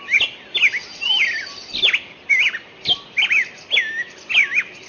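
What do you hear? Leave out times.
Small songbirds chirping busily.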